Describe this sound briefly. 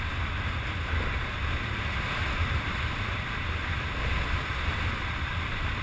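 Steady rush of wind over a helmet-mounted camera's microphone during an off-road ride, with a low rumble underneath.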